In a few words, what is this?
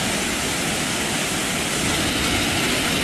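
stream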